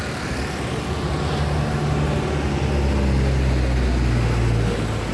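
A motor vehicle passes close by, its low engine hum building over a few seconds and then dropping away about five seconds in.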